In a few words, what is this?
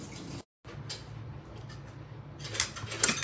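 cutlery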